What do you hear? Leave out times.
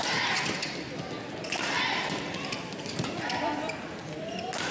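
Badminton rallies.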